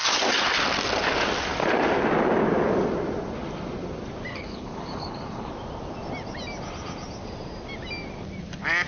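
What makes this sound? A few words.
duck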